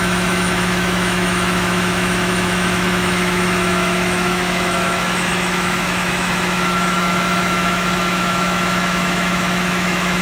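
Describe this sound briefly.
Large floor drum fan running steadily: an even whooshing rush with a constant low motor hum.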